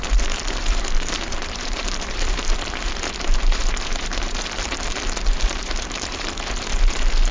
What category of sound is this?
Sound effects > Objects / House appliances